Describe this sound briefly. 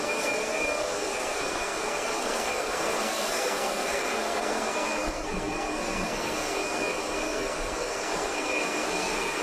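Ultenic TS1 robot vacuum running steadily as it cleans carpet: an even whir of its suction fan and brushes, with a thin steady high-pitched whine over it.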